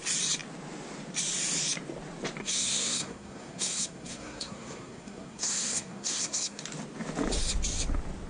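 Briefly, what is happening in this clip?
Aerosol spray paint can spraying in a run of hisses.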